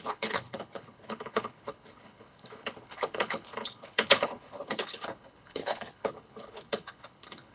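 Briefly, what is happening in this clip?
Gloved hands handling and pressing a car door's black plastic evaporation barrier against the inner door panel: irregular crinkling, rustling and light clicking, with a few louder knocks.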